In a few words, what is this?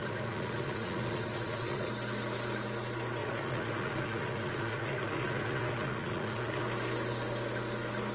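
lathe sanding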